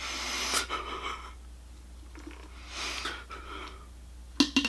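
A man's mock crying: two long, breathy sobbing breaths, then a few short catches of his voice near the end.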